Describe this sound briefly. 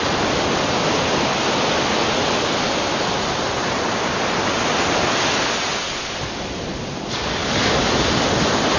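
Ocean waves breaking and washing in.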